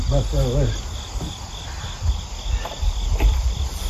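Insects chirping in a steady, even pulse, with low wind rumble on the microphone and a couple of faint knocks.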